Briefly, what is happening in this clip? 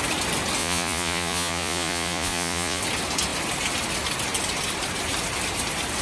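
Steady rain falling on shallow standing water among grass and reeds: an even, unbroken hiss.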